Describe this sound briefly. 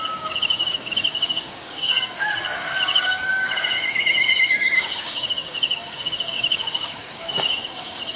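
A steady evening chorus of insects, crickets among them, with an evenly pulsing chirp.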